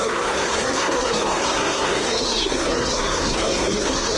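Steady hiss of a jet of water spraying onto a rubber floor mat, rinsing off the foamy cleaner and splashing onto concrete.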